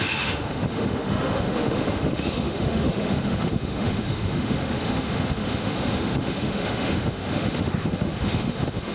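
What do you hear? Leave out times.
Steam locomotive running at speed, heard from beside the cab: a steady rumble of the running gear and wheels on the rails.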